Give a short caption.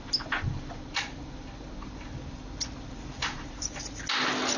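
Mice moving about in dry hay and straw bedding.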